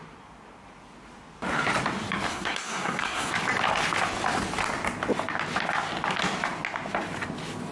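Brown baking paper crinkling and rustling with many sharp crackles as the quiche is lifted out of its fluted tart pan, starting suddenly about two seconds in and tailing off near the end.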